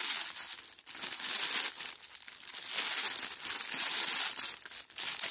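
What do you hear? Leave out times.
A deflated foil balloon being crumpled and squeezed in the hands.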